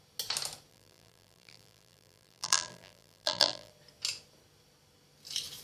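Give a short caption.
Metal garlic press being worked over a steel pot.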